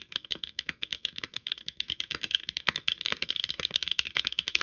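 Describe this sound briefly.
Typing on a custom gasket-mounted Onyx mechanical keyboard with a PC plate, linear MM switches (POM top, nylon bottom, UPE stems, 53.5 g springs) and GMK Dandy keycaps.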